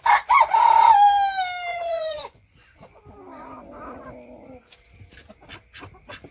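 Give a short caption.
Chickens squawking and clucking in a commotion.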